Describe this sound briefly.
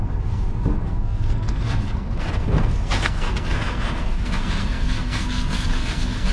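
A steady low mechanical hum with a faint constant whine runs throughout.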